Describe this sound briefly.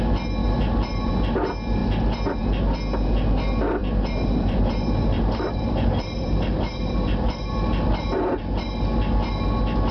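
A moving train heard from inside a locomotive cab: loud, continuous rumbling running noise with steady tones over it and scattered short knocks from the wheels on the rails as it crosses a trestle and rolls on down the track.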